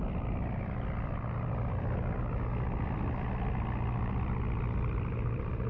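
Inboard diesel engine of a wooden fishing boat running steadily under way: a constant low drone over a steady rushing hiss.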